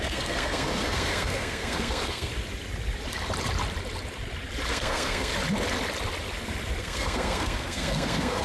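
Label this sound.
ocean waves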